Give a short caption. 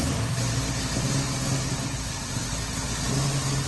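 Carbureted Chevrolet V8 in a Chevy Nova being test-fired after a top-end rebuild.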